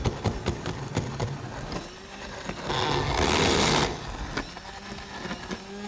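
Hand-held immersion blender running in a stainless steel saucepan, puréeing cream of celery soup. It grows louder for just over a second about two and a half seconds in, then settles back to a steadier hum.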